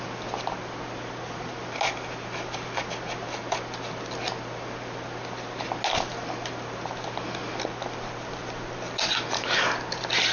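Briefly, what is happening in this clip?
A hobby knife slitting the clear seal stickers on a small paperboard box: a few separate sharp cuts and clicks.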